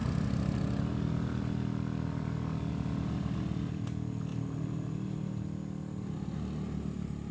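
Motorcycle engine running steadily on a steep dirt track, slowly growing quieter.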